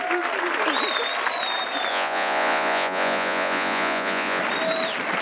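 Live audience applauding at the end of a comedy sketch, with voices in the crowd. A shrill whistle is held for over a second, and a shorter one comes near the end.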